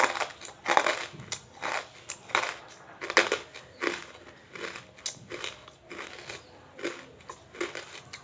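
Close-miked chewing of hard tabasheer (bamboo silica) crystals: a steady run of sharp crunches, about two a second, getting softer toward the end.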